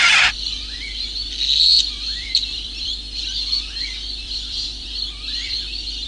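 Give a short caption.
Outdoor nature ambience of birds chirping and calling.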